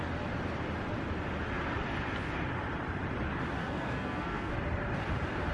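Steady city ambience: an even hum and hiss of traffic, with no distinct events.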